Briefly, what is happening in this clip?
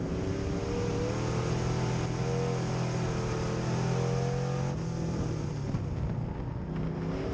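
A Bomber-class dirt-track race car's engine heard from inside the cockpit. It revs up under throttle and falls back off several times in a repeating rise and drop of pitch, as it accelerates and lifts around the track.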